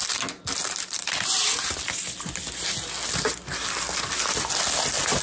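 Plastic film and paper rustling and crinkling in irregular bursts with scattered sharp clicks as a rolled diamond-painting canvas is handled and unrolled.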